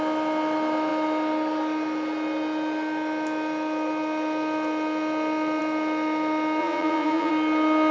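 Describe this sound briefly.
Elite hot-air popcorn maker running while roasting peanuts without oil: a steady motor whine and rush of blown air, holding one pitch.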